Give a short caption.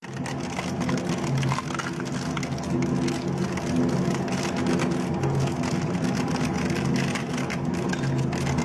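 Twin-shaft industrial shredder running under load, its hooked rotor cutters crushing and tearing a plastic crate: a steady motor hum under constant crackling and snapping.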